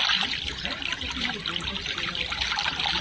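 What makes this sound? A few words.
stream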